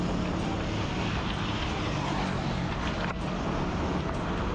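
Wind rushing over the handlebar camera's microphone as a bicycle rolls along a paved road: a loud, steady rush with a low rumble and no breaks.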